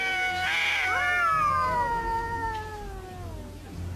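Cat caterwauling at another cat in a face-off: one long yowl that slides slowly down in pitch, with a short harsh rasp about a second in, and a new yowl starting near the end.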